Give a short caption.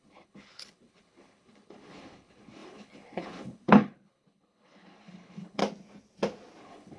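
A plywood saw box with a circular saw blade and motor inside being handled, tipped and set down: repeated knocks, clunks and rattles of wood and metal.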